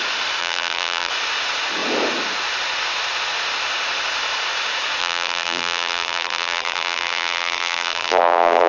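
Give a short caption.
Steady in-flight cabin noise of a Cessna 172, engine and airflow making an even rushing hiss.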